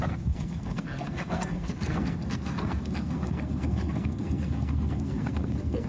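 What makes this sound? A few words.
horse hooves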